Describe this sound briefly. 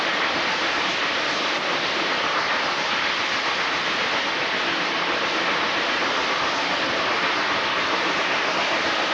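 Steam-hauled passenger train running steadily along the track, heard from a coach window as an even, unbroken noise of the moving train.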